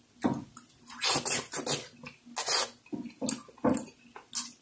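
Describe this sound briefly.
Close-up mouth sounds of a boiled potato being chewed: a series of short, irregular wet smacks and clicks with quiet gaps between them.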